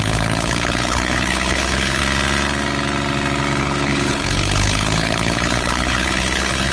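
Tractor engine running steadily, with a brief dip and recovery in pitch about halfway through.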